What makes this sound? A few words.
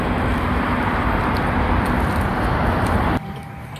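turn signal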